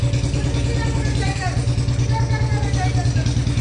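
Motorcycle engine idling steadily with an even, rapid pulse.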